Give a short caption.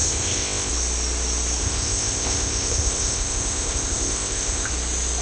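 Steady chorus of insects, crickets trilling high and unbroken, over a low steady rumble, with a few faint chirps here and there.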